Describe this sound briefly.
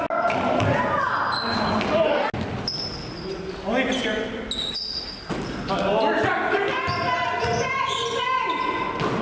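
Basketball bouncing on a hardwood gym floor during play, with indistinct players' voices in a large, echoing hall.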